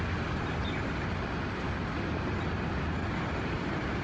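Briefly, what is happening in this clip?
Steady background noise of distant traffic, with faint short bird chirps now and then.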